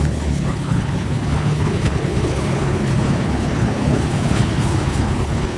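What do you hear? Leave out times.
Honda Astrea Star's small four-stroke single-cylinder engine running steadily at idle.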